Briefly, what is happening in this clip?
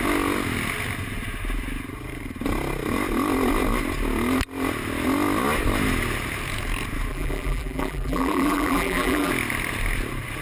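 Dirt bike engine revving up and down over and over as the rider works the throttle along the trail, heard from the rider's helmet.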